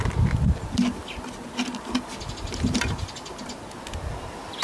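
Soft plastic of an emptied collapsible water bag rustling and crinkling as it is handled and folded, with scattered small clicks. A few low thuds near the start.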